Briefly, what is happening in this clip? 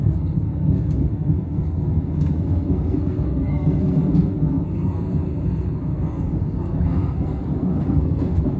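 Steady low rumble of a moving passenger train heard from inside the carriage.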